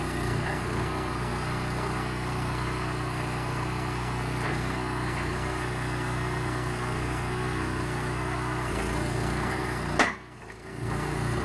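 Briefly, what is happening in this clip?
Self-propelled guardrail post driver's hammer pounding a steel guardrail post into the ground in a steady run of blows over its small engine.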